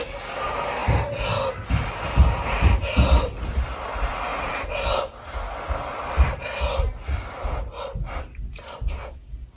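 A person blowing hard by mouth onto wet acrylic pour paint to open it into a bloom: a run of long, forceful breaths out with quick gasping breaths in between.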